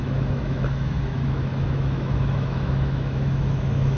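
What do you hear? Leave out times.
A motor vehicle's engine idling with a steady low hum over street traffic noise.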